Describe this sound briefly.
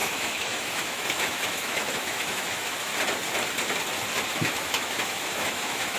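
Steady rain falling: an even hiss with many small drop ticks.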